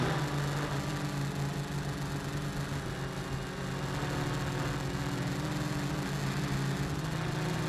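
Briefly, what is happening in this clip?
Small electric quadcopter's motors and propellers whining steadily.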